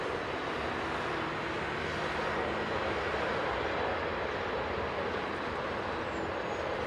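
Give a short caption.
Airbus A380-841's four Rolls-Royce Trent 970 turbofans running steadily at take-off power, a continuous jet noise with a few faint steady hums in it, heard from behind the aircraft.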